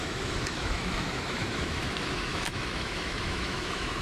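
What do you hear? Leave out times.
Steady outdoor background noise at the water's edge.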